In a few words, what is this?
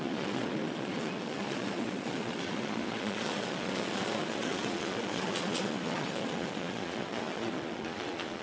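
freight train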